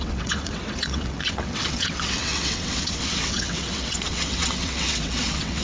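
A person chewing a mouthful of breakfast crepe close to the microphone: irregular soft mouth clicks and smacks.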